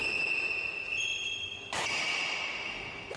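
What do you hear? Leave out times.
Badminton rally.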